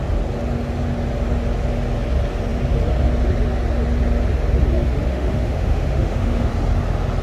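Steady outdoor background noise with a faint, steady low hum running under it.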